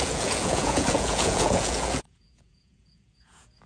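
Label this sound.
wind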